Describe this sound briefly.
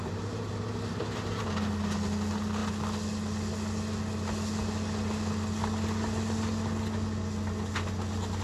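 John Deere tracked excavator's diesel engine running steadily, its note stepping up and down as it works, with occasional sharp cracks and crunches of wood and sheet-metal debris as the barn is broken up.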